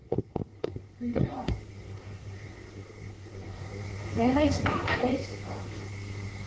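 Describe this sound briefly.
Handling noise from the recording phone being moved and set in place.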